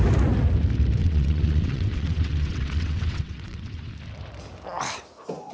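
Propane-filled balloons exploding into a fireball: a loud, low, rushing rumble of burning gas that fades away over about three and a half seconds.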